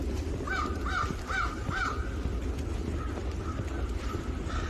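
A crow cawing four times in quick succession, followed by fainter, softer calls, over a steady low background rumble.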